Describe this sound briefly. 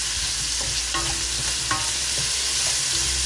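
Pork and sliced onions sizzling in oil in a wok as they are sautéed to brown, stirred with a wooden spatula.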